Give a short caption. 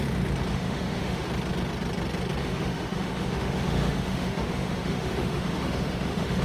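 Desert Aircraft DA-120 twin-cylinder two-stroke petrol engine and propeller of a large-scale RC aerobatic plane, running steadily on the ground.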